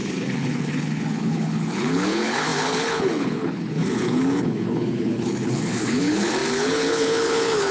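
Off-road mud buggy's engine revving hard as it drives through the mud pit. The revs climb and fall several times, then are held high for a long stretch near the end before dropping.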